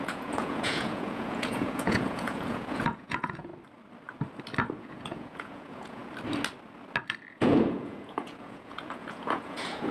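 A dry clay cup being bitten and chewed with the mouth right at a lavalier microphone. Irregular sharp cracks and gritty crunching come through, the loudest cracks about three, five and eight seconds in.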